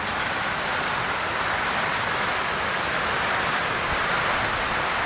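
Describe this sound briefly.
Typhoon rain and wind: a steady, even hiss with no breaks or separate sounds.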